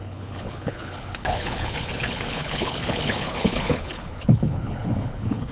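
Gasoline pouring from a plastic gas can into a fuel tank: a steady splashing fill that starts about a second in and lasts about three seconds, with a few light knocks from the can being handled before and after.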